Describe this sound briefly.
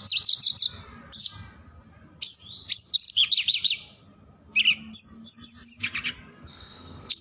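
Male Javan bush lark (branjangan) singing.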